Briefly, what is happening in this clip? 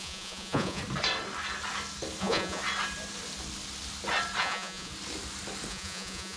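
Kotthu roti frying and sizzling on a hot flat griddle.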